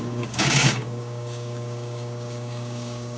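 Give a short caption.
Juki industrial sewing machine stitching narrow fabric strips in short runs.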